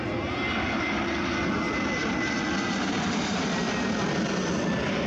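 Twin-engine jet airliner passing low overhead on landing approach, gear down: loud, steady jet noise that swells about half a second in, with a high engine whine that drops slightly in pitch as it goes by.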